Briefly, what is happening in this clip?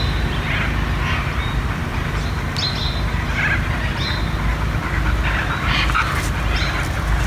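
Birds calling outdoors: many short, high chirps scattered throughout, over a steady low rumble.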